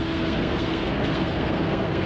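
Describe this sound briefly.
A vehicle running steadily, its engine a constant hum that holds one pitch over an even rushing noise.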